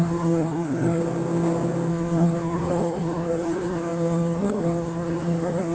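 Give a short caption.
Steady mechanical drone of a ship's machinery: an even low hum with a higher steady whine over it, unchanging throughout.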